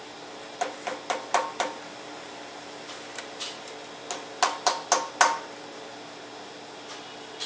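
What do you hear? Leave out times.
Rapid hard knocks in three quick bursts of five or six, with a few single taps between, from a laser printer's toner cartridge being banged after a toner-low stop. A steady machine hum runs underneath.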